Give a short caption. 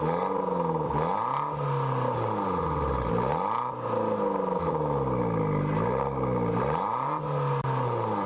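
Tuned Abarth 500's 1.4-litre turbocharged four-cylinder engine being blipped while stationary, a dozen or so short rises and falls in revs one after another.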